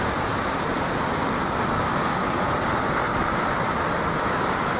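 Strong wind buffeting the microphone: a steady rushing rumble that swells a little mid-way.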